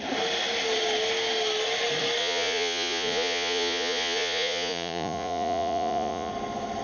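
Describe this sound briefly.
Wood lathe running with a walnut bowl spinning on it, first with a bowl gouge cutting the outside to true up the warp left from drying.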